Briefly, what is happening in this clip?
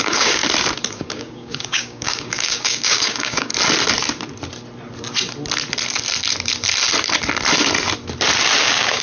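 Foil wrappers of 2017-18 Panini Hoops basketball card packs being torn open and crinkled, one pack after another, in repeated bursts of crackling.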